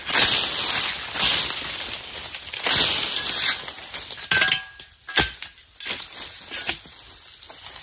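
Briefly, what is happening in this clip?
Bamboo stems being chopped or snapped in undergrowth.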